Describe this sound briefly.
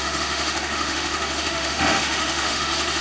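Hitachi hydraulic excavator's diesel engine running steadily while it digs and loads a dump truck. Two single sharp knocks stand out over the engine.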